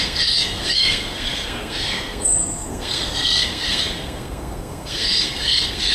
Soundscapes > Nature
A heron in the Foix River Park, Baix Penedès, Catalonia, Spain. Recorded with a ZOOM H2n recorder.